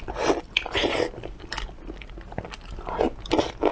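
A person slurping and chewing spicy noodle soup from a spoon, in a string of short bursts, the longest about a second in and three quick ones near the end.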